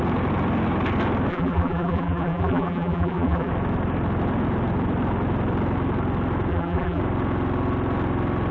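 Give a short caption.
John Deere 140 H3 garden tractor's engine running steadily.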